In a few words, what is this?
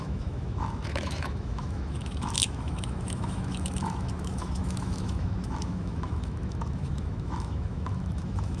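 squirrel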